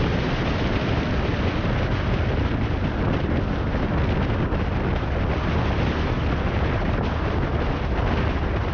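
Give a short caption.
Steady, loud wind buffeting on the microphone mixed with road noise from a vehicle moving at highway speed.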